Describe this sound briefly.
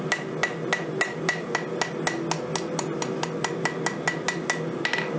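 Hand hammer forging a red-hot steel knife blank on a 132-pound Vevor anvil.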